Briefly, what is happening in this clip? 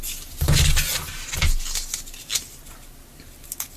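Hands pressing and rubbing paper strips onto chipboard on a tabletop: scraping and rubbing with scattered knocks and dull thuds.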